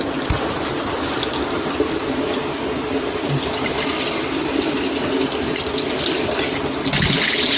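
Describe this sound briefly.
Spring water running from spouts in a rock face and splashing steadily into the basin below. There are louder splashes a few times as a cup and bottle are held into the stream to fill.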